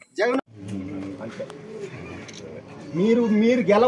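People talking in the open air: a man's voice over low background chatter, with clear speech again near the end.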